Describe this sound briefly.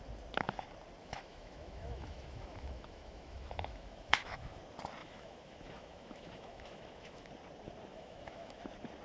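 Footsteps on a dirt forest trail with a few sharp snaps and scuffs, over a steady rush of water from a waterfall close ahead.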